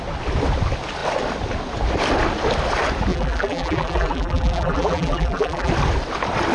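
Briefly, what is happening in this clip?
Wind buffeting the microphone with a steady low rumble, over moving river water with irregular splashes.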